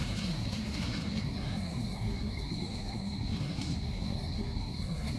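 Insects trilling: one steady high-pitched tone with a fainter, higher overtone, unbroken throughout, over a low background rumble.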